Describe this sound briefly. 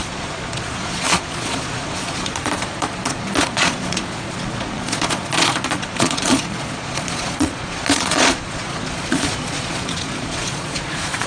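Woven plastic wrapping being slit with a box cutter and torn open by hand: irregular sharp rips and crackles.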